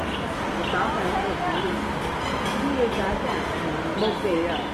Ln., Sec., Xingnan Rd., Zhonghe Dist., New Taipei City - Old woman
Old woman, Traffic Sound, Small park, Birds singing
Sony Hi-MD MZ-RH1 +Sony ECM-MS907